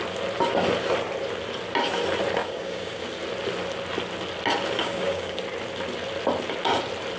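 Wooden spatula stirring chopped mixed vegetables frying in oil in a large metal pot: a steady sizzle with scraping, and several sharp knocks of the spatula against the pot.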